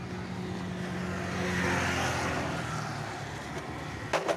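A motor vehicle passing on the wet street: its tyre hiss swells and fades about two seconds in, over a steady engine hum. Near the end come two sharp knocks.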